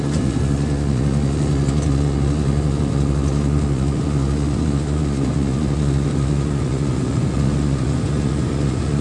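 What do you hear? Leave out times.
Vehicle engine droning steadily with road noise while climbing a winding mountain grade under load.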